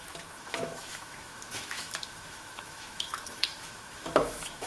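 A spoon stirring pieces of duck meat and tomato in freshly added water in a pan: irregular wet sloshing and squelching, with a few sharp clicks of the spoon against the pan.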